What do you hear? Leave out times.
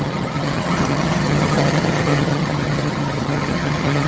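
Inside a 1999 NovaBus RTS transit bus: its Cummins ISC inline-six diesel, driving a ZF Ecomat six-speed automatic, drones steadily in traffic.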